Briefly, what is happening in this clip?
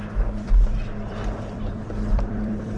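Electric bow-mounted trolling motor running with a steady hum, over low irregular thumps of wind on the microphone.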